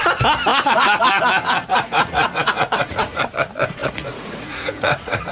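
Hearty laughter in quick, repeated pulses that trail off near the end.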